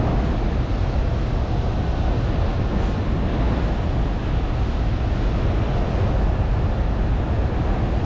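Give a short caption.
Car driving along a road: steady low rumble of tyre and engine noise at a constant pace.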